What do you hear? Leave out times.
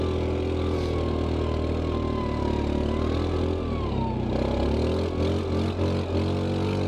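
Linhai 400S Dragonfly ATV engine revving up and down as it is ridden, with frequent knocks and jolts.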